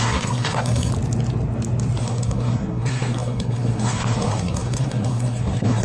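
Hands squishing and kneading wet, sticky sourdough dough in a bowl: soft squelches over a steady low hum. Two sharp knocks near the end.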